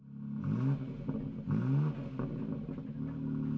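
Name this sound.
car exhaust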